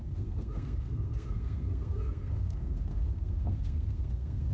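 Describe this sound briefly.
Steady low rumble with no clear pitch, and a few faint clicks.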